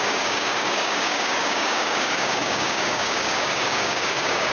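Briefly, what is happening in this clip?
Steady rush of fast, turbulent river water: a strong current pouring through an open sluice gate and churning around the passing boats.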